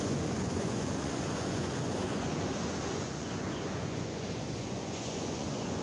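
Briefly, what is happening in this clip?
Ocean surf breaking and washing up on a sandy beach, a steady rushing wash, with wind on the microphone.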